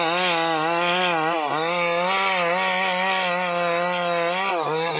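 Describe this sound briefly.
Maximus 57cc two-stroke chainsaw running at full throttle as it cuts through a teak log, its engine note dipping under load and picking back up as the chain bites.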